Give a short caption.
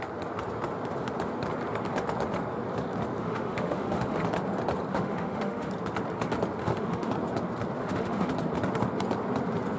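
O gauge three-rail model train approaching.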